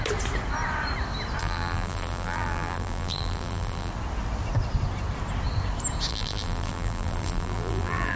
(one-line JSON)
{"title": "Borgersteinhoeve, Sint-Katelijne-Waver, België - Borgersteinhoeve", "date": "2019-01-19 16:20:00", "description": "Children throwing rocks on the ice", "latitude": "51.04", "longitude": "4.51", "altitude": "4", "timezone": "Europe/Brussels"}